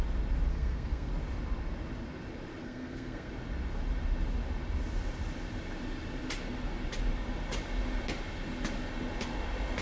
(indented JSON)
{
  "title": "Rosenheim, main station, pedestrian underpass",
  "description": "recorded june 7, 2008. - project: \"hasenbrot - a private sound diary\"",
  "latitude": "47.85",
  "longitude": "12.12",
  "altitude": "448",
  "timezone": "GMT+1"
}